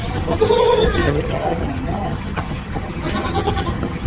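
Goat bleating: a loud, wavering call about half a second in, followed by two softer calls.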